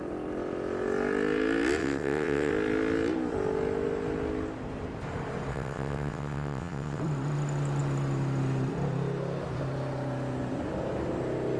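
Vespa Primavera 150 scooter's single-cylinder engine running on the throttle, its pitch climbing slowly, mixed with other motorcycle engines close by that rise and fall briefly as they ride alongside.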